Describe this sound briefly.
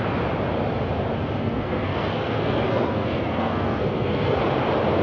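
Jet airliner passing by with its engines running loud.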